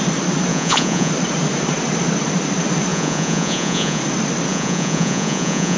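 Outdoor ambience with a steady, high insect drone, a few faint short chirps, and a single sharp click about half a second in.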